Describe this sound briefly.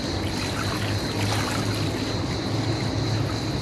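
Swimming-pool water lapping and trickling close by, with small scattered splashes as a swimmer does breaststroke, over a steady low hum.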